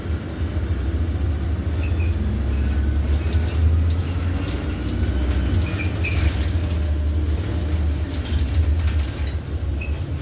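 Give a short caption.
Iveco Urbanway city bus heard from inside the passenger cabin while driving: a steady low engine and road rumble, its engine note rising and falling as the bus speeds up and slows. A few sharp clicks sound over it.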